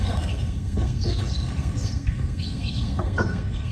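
Small birds chirping: many short, high, falling chirps, over a low steady background noise, with two brief clicks a little after three seconds in.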